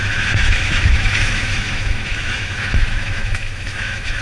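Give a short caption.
Specialized Stumpjumper mountain bike descending a gravel trail at speed: tyres rumbling over loose stones.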